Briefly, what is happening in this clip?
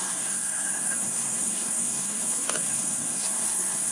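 Steady high-pitched hiss of background noise, with a few faint soft clicks.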